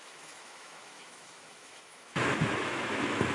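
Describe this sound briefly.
Chopped onion sizzling and frying in oil in a kadhai over a wood fire, with a steady hiss as it is stirred.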